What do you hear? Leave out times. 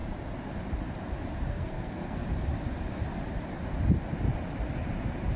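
Wind buffeting the microphone over the steady wash of surf breaking on a beach, a rumbling, gusty noise with no clear pitch.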